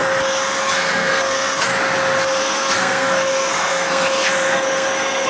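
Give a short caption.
1800-watt canister vacuum cleaner switched on: its motor spins up at once to a steady high whine and runs normally after a motor and dust-bin filter repair.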